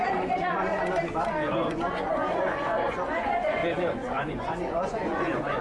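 Crowd chatter: many people talking over one another at once, with no single voice standing out.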